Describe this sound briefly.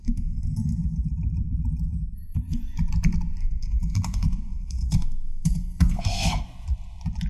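Typing on a computer keyboard: irregular runs of keystroke clicks as text is entered, over a low background hum.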